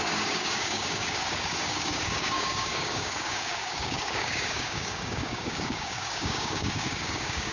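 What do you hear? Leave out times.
Heavy rain falling steadily, a constant hiss, with cars passing on the wet road.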